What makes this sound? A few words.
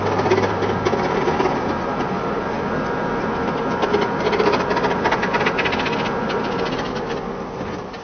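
knife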